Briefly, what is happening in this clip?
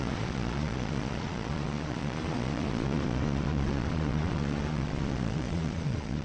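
Strong surf breaking and washing up a stony beach, with wind buffeting the microphone.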